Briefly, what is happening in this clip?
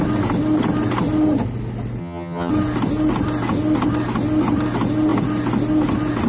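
Epson XP-series inkjet all-in-one printer printing.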